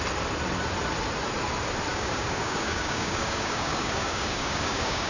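Steady rushing of a distant waterfall, an even hiss with no break or change.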